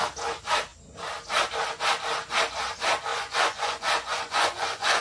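Hand saw cutting through a wooden plank: quick, even back-and-forth strokes, about four a second, with a short pause about a second in.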